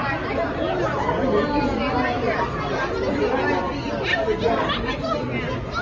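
Indistinct chatter of several overlapping voices, adults and children, with no single clear speaker.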